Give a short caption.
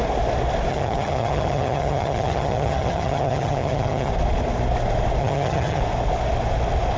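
Boat motor running steadily at low speed, a constant low hum with no change in pitch.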